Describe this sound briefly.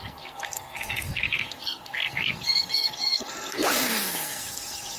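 Small birds chirping over a steady background of calling frogs.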